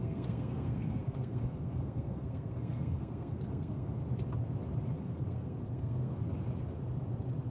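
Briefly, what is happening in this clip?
Steady low drone of a lorry's engine and tyre noise heard inside the cab while cruising at motorway speed, with frequent small clicks scattered through it.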